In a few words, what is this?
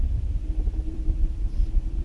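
background noise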